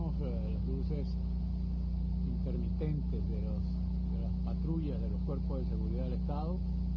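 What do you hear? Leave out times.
A man speaking Spanish, narrating from a phone video, over a steady low drone.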